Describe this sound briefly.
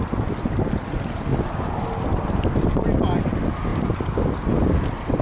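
Wind buffeting the microphone, a dense, uneven rumbling noise, over the sound of water in a fish hatchery raceway.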